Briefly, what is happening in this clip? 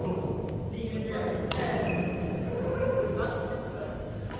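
Badminton doubles rally: rackets striking the shuttlecock in sharp, irregularly spaced cracks, echoing in a large sports hall, over a background of voices.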